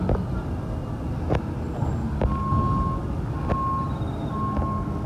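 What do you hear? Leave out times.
Garbage truck's engine running.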